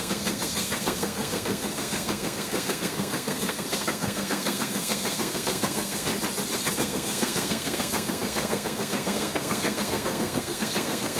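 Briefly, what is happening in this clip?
Steam-hauled passenger train running along the line behind BR Standard Class 4 2-6-4T tank locomotive 80080, heard from an open carriage window just behind the engine: steady running noise of wheels on the track.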